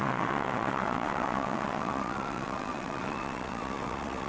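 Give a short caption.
Small electric coaxial RC helicopter (Esky Big Lama) whirring in flight.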